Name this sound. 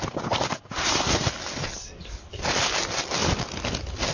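paper packet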